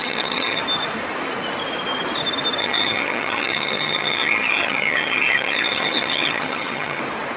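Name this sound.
stream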